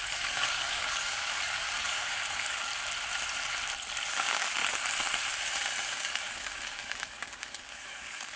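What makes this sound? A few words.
frying meat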